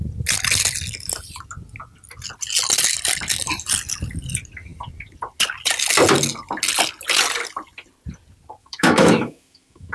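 Water splashing in about five short bursts, the loudest near the middle and about three-quarters of the way through: a hooked peacock bass thrashing at the surface as it is brought in.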